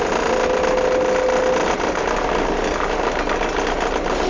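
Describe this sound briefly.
Interior noise aboard a rear-engined Scania K310 city bus under way: the engine running steadily, with the body and windows rattling throughout.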